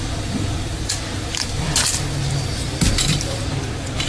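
Small sharp clicks and snaps as a Redmi Note 10 Pro's main circuit board is unclipped and lifted out of the phone's frame, the loudest click about three seconds in, over a low steady hum.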